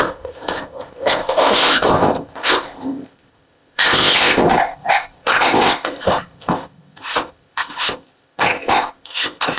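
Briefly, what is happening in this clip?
Hard plastic parts of a toy doll-sized refrigerator clicking, clattering and rubbing as its grates, doors and back are pulled off and handled by hand.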